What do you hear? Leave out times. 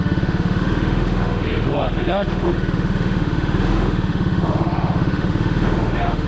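Small ATV engine running steadily while riding along a bumpy dirt trail, heard from on board the machine.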